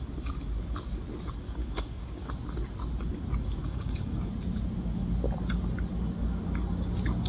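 A person chewing a mouthful of steamed pork momo (dumpling), close to the microphone, with many small scattered clicks from the mouth over a low steady hum.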